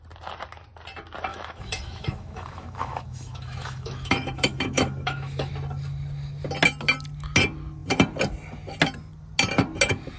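Steel combination wrench clinking and clicking against the bolts and steel frame of a John Deere planter row unit while bolts are run down, a string of sharp metallic clinks that grows busier through the second half, over a low steady hum.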